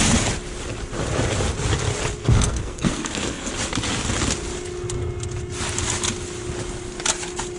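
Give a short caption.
Plastic garbage bags rustling and crinkling as gloved hands dig through them, with scattered knocks.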